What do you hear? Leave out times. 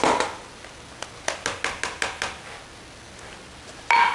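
Small tin can of diced green chilies being emptied into a bowl.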